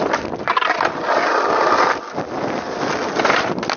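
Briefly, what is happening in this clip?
Skateboard wheels rolling over asphalt in a steady rumble.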